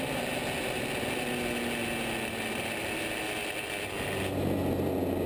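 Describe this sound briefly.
Rotax two-stroke kart engine at racing speed. Its pitch climbs steadily on the straights and drops sharply each time the driver lifts off for a corner, several times over.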